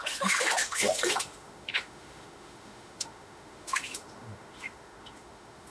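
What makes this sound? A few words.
fish splashing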